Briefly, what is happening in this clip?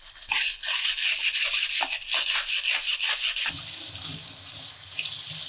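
Kitchen tap running into a stainless steel sink as dishwasher filters are rinsed under the stream.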